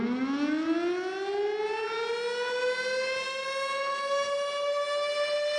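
Tornado warning siren winding up: a loud wail that climbs steeply in pitch over the first couple of seconds, then levels off into a steady high tone.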